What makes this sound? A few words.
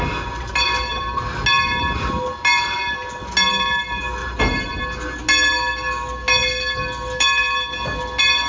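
locomotive bell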